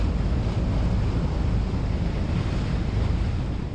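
Heavy wind buffeting the microphone over the rush of sea water past a small fishing boat under way: a steady, loud rumble strongest in the low end.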